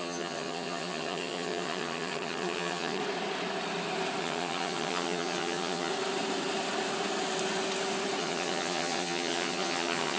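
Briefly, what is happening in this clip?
Concrete mixer truck's diesel engine running steadily with a steady tone over it as it pours concrete down its chute into footing forms.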